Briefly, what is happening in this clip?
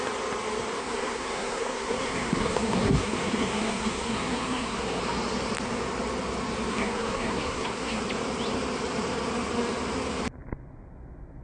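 Many honeybees buzzing around their hives, a steady dense hum.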